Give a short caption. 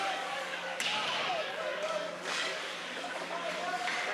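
Hockey spectators at an ice rink shouting and cheering in many overlapping, high-pitched voices, with sharp clacks and thuds of sticks, puck and skates scattered through it.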